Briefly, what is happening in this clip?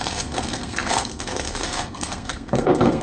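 Crinkling and rustling of a small packet's wrapper as it is handled and picked open by hand.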